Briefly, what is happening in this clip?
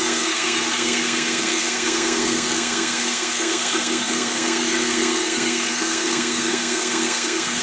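Abrasive blast gun in a blast cabinet, hissing steadily as it strips paint and rust from a pressed-steel toy truck part, over a steady low hum.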